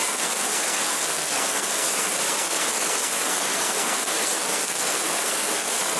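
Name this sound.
rain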